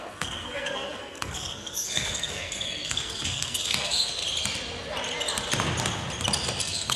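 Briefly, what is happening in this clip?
Live basketball game on a hardwood court in a large gym: the ball bouncing, sneakers squeaking in short bursts, and players and benches shouting.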